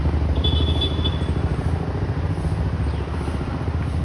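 A motor vehicle engine running close by, a steady low rumble with a fast flutter. A short, thin high-pitched chirp sounds about half a second in.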